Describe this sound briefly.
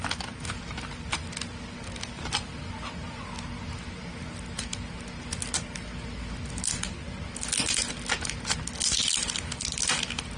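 A clear plastic case being handled: scattered plastic clicks, taps and rustles in a few short clusters, over a faint steady hum.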